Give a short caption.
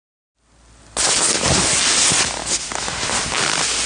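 Faux leather sofa creaking and rustling under someone sitting and shifting on it, in three separate takes.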